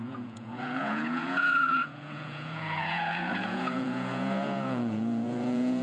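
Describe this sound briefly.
Rally hatchbacks (a VW Golf II and Opel Astras) driven hard past on a tarmac stage, one after another. Their four-cylinder engines rev up in long climbs in pitch and drop at each gear change or lift for the corner.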